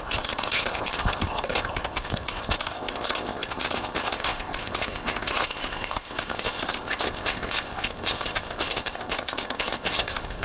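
Fast running footsteps on a concrete sidewalk, picked up by a chest-worn police body camera that jolts with each stride, with a dense clatter of clicks and knocks from the officer's gear throughout.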